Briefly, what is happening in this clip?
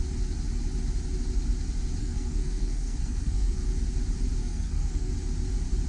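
Laser engraver running as it engraves a glass turned on its rotary attachment: a steady machine whir and hum with hiss, broken by a few short low thumps.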